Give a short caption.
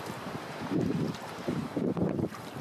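Wind buffeting the microphone in uneven low gusts, over shallow water sloshing and lapping around the legs of someone wading.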